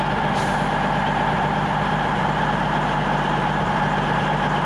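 Class 221 Super Voyager diesel multiple unit standing with its underfloor diesel engine idling: a steady low hum with a constant higher whine over it.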